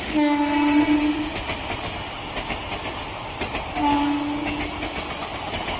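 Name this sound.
passing train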